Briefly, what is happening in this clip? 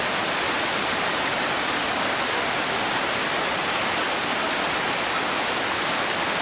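Broad river waterfall and rapids: a loud, steady rush of water.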